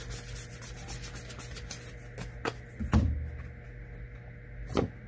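Magic: The Gathering trading cards being handled and flipped through, their surfaces rubbing and flicking in a quick patter of small clicks over the first few seconds. A sharp knock with a dull thud comes about three seconds in, and another sharp click near five seconds.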